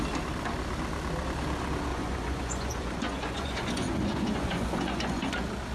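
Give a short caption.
Caterpillar excavator loading earth into a dump truck: a diesel engine runs steadily, its pitch dipping and rising under hydraulic load. Several sharp knocks and clanks are heard as the bucket and dumped soil hit the truck's steel bed.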